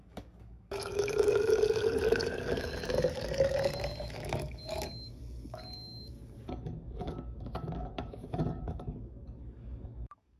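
Coffee poured into a Hydro Flask stainless-steel insulated bottle, its pitch rising steadily as the bottle fills. After that come a string of light clicks and knocks as the bottle and its plastic lid are handled and the lid is put on.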